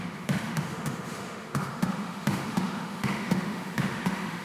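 A basketball being dribbled hard on a gym floor in an uneven rhythm of sharp bounces, often in quick pairs, about a dozen in all. The pattern comes from a repeated crossover and between-the-legs dribble sequence.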